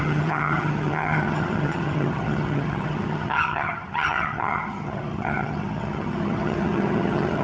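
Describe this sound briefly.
Young toy poodle puppies yipping: runs of short, high-pitched barks in three bouts.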